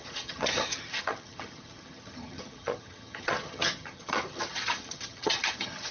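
A dog's metal tie-out chain rattling and clinking in quick, irregular jangles as the dog moves and jumps up against its owner.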